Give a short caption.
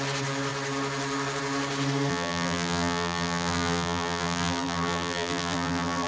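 Electric random orbital sander running steadily, a constant motor hum under the hiss of a 320-grit disc scuffing across a plastic kayak hull, taking the stained, discoloured top layer off.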